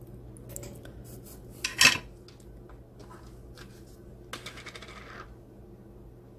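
A clear plastic parts case is handled and a small metal 3.5 mm plug with its parts is taken out of it. There is a sharp clatter about two seconds in, a short rattle near the five-second mark, and small clicks in between.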